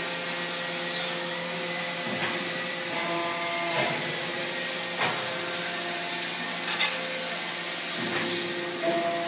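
ACCURL CNC hydraulic shearing machine running: the hydraulic power unit hums steadily, its tone shifting a few times, with several sharp metallic clanks, the loudest about six and a half seconds in.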